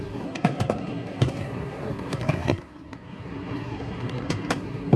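Microwave popcorn popping inside a running microwave oven: irregular sharp pops, a dozen or so, over the oven's steady hum, with a brief lull just before the middle.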